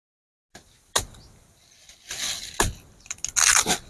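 Machete chopping cassava roots off the stem, the roots cracking and tearing free. Single sharp cracks about a second in and just before three seconds, then a loud quick run of cracks near the end.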